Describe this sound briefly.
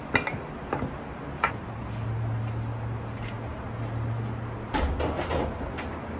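A glass and dishes knocking on a wooden tray: a few light knocks as the glass is set down.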